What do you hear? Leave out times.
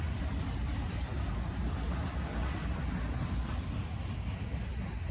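Freight train flatcars rolling steadily past: a continuous low rumble of steel wheels on the rails with a rushing clatter above it.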